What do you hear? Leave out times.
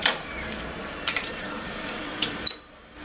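A few light clicks and knocks, like tools or parts being handled in a workshop, over a steady low hum.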